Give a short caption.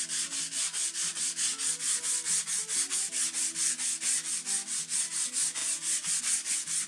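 Sandpaper rubbed by hand across the wooden face of a laminated wood box in quick, even back-and-forth strokes, a dry scratchy hiss that starts a moment in.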